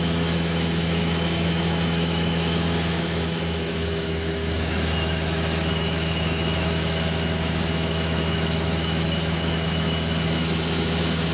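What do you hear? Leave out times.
Cessna 172's piston engine and propeller at a steady cruise, a constant drone heard inside the cabin.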